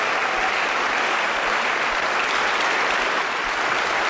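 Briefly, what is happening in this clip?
Concert audience applauding steadily.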